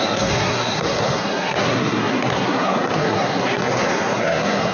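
A basketball being dribbled on an indoor court, with regular bounces against a steady hubbub of the game. Short high sneaker squeaks come near the start and again about a second in.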